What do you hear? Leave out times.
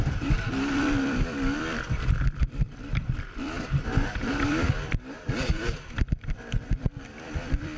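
Dirt bike engine revving up and down over and over as it is ridden hard, with heavy wind rumble on the chest-mounted microphone and frequent knocks as the bike bounces over rough ground.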